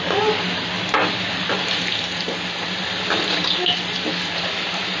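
Potato cubes frying in oil in a kadai, a steady sizzle, while a metal slotted spoon stirs them and clinks against the pan a few times, most sharply about half a second in.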